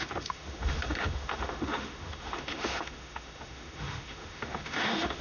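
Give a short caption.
Braided USB cable being worked by hand behind plastic dash panels.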